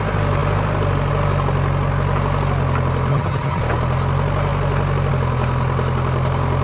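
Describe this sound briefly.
Diesel engine of a JCB 3DX backhoe loader running under working load, its note rising and falling several times as the backhoe arm digs and swings to dump soil.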